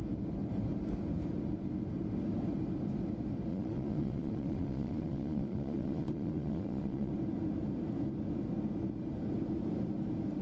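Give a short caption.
Cabin noise of a Boeing 737-800 on landing: steady rumble of its CFM56 jet engines and rushing air.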